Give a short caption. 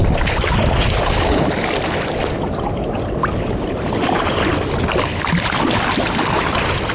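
Wind buffeting the microphone in gusts over the rush of river water, with a few short sharp clicks.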